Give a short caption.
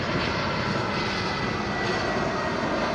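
Airbus A320-family jet airliner on landing approach with gear down.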